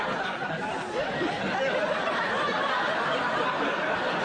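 Studio audience laughing: a long, steady laugh from many people.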